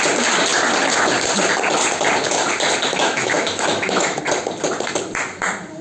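Small audience applauding, the clapping thinning out and dying away near the end.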